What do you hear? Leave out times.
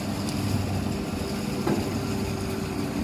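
Diesel engines of a truck-mounted concrete pump and a readymix mixer truck running steadily while pumping concrete.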